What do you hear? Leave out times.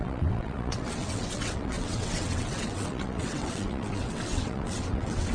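A thin, cassava-based biodegradable plastic bag rustling and crinkling as it is handled and shaken out.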